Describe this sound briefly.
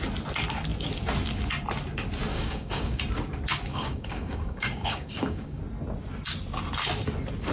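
Close-up chewing and crunching of spicy raw-shrimp laab and fresh lettuce leaves, with many small irregular wet mouth clicks and smacks.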